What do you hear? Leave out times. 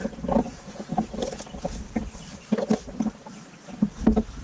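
Irregular clicks and knocks of hands and a small tool working at a Craftsman tiller's carburetor with its float bowl off, checking that the float moves freely.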